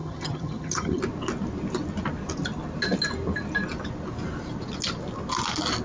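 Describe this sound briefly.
Close-up chewing and crunching of crispy fried pork belly, a steady run of small crackling clicks and wet mouth sounds, with several louder crunches scattered through.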